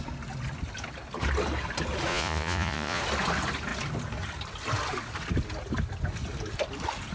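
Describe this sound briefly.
Water trickling and dripping while a wet porcupinefish is handled over a plastic crate.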